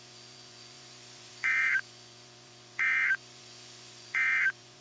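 NOAA Weather Radio Emergency Alert System end-of-message signal: three short bursts of data tones, about a second and a half apart, marking the end of the alert. A faint steady low hum runs underneath.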